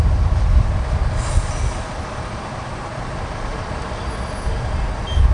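Street ambience: a low, uneven rumble of traffic and idling vehicles with a faint steady hum. It eases off in the middle and swells again near the end, with a brief hiss about a second in.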